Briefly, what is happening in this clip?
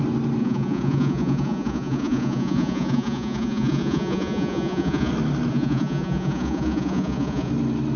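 Large piston engine running steadily, its revs rising and falling a few times and its pitch shifting as it does.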